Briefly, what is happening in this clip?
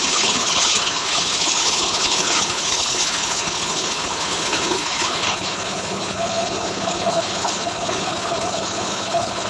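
Homemade engine-driven circular rip saw (srekel) cutting lengthwise through a mahogany log: steady saw-through-wood noise over the running engine, with a few short sharp knocks.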